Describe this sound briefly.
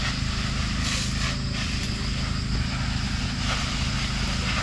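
Pesticide spray from a hose-fed spray gun hissing and spattering into the leaves of a fruit tree.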